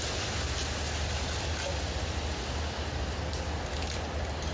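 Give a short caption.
Irregular light metallic clicks and clinks of a hand wrench working bolts on an engine, over a steady low rumble.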